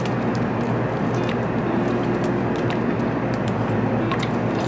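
Steady cabin noise of a Shinkansen bullet train, with the crinkle of a plastic bread bag and scattered small clicks as the buns are handled and eaten.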